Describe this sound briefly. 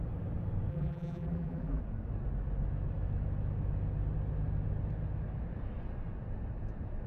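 Volvo FH truck's engine and tyre rumble heard from inside the cab while driving on the road.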